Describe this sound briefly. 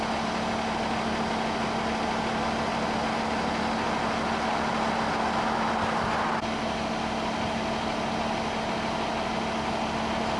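Vehicle engine idling with a steady hum, with street traffic going past.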